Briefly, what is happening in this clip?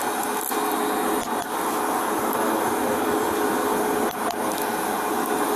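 Clothing rubbing against a police body camera's microphone pressed close to a person, over a steady background noise, with several sharp clicks scattered through.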